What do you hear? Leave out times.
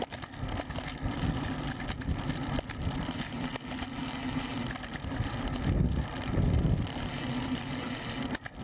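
Wind buffeting the microphone of a bike-mounted action camera moving at about 20 mph: a loud, gusty rush with a steady low hum under it.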